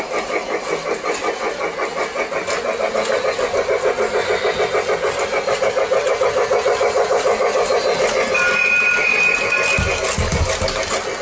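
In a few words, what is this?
toy train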